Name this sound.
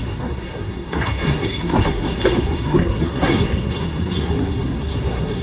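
steam locomotive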